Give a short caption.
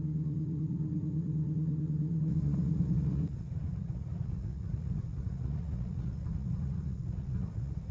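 Nissan R32 Skyline's RB25 turbocharged inline-six idling steadily through a 4-inch exhaust.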